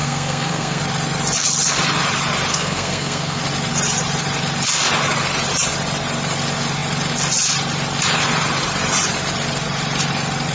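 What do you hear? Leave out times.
Small-bubble hydrodermabrasion machine's suction pump running with a steady hum. Several short sucking hisses come through as the vacuum tip draws air and water while it is worked over the nose to extract blackheads.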